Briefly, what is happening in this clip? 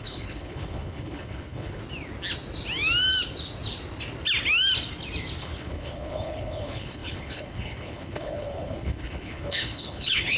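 Wild birds calling.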